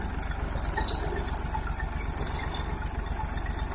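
HMT 3522 DX tractor's diesel engine idling steadily with an even low throb.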